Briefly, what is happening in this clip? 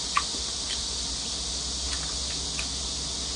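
Eating noodles with wooden chopsticks from a ceramic bowl: a few small clicks and mouth noises.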